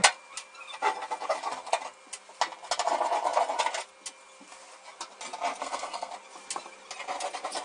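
Screwdriver working the screws of a washing machine's plastic back panel: scattered light clicks and scraping, busiest in the first half and sparser after.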